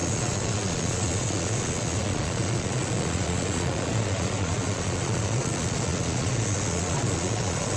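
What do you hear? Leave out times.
Steady rushing noise and hum of a 600 W CO2 laser cutter running while it cuts thick plywood die board.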